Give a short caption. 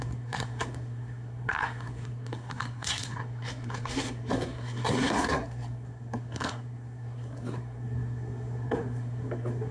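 Scattered clicks, taps and scrapes of hands handling plastic and metal parts: the red plastic cap of a gas canister and a small folding camping stove.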